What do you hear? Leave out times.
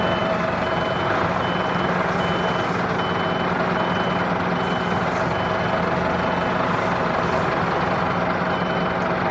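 Articulated lorry reversing.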